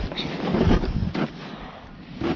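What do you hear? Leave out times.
Snowboard scraping and carving over snow during a downhill run, with wind buffeting the microphone, the loudness rising and falling with each turn.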